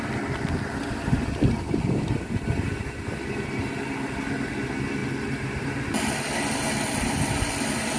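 Off-road 4x4 engine idling steadily, with a few brief knocks about a second in and a hiss coming up about six seconds in.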